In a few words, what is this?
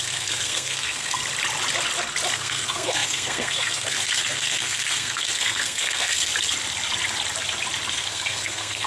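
running water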